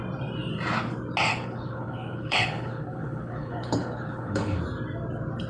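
A metal spoon and fork clinking and scraping against a ceramic plate while eating, about five separate clinks; the loudest comes about two and a half seconds in.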